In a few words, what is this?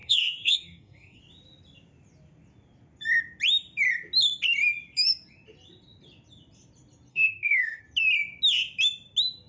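magpie-robin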